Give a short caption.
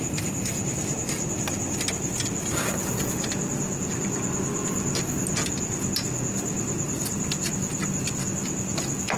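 Hand tools and metal parts clinking and tapping: a dozen or so irregular sharp clicks and knocks.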